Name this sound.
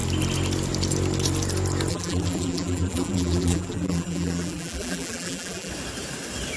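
frying pan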